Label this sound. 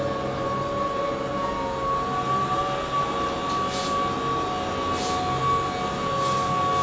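electric train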